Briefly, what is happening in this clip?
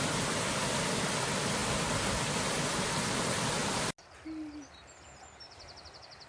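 Water rushing and splashing down stepped rock ledges of a small waterfall on a stream: a loud, steady roar of water.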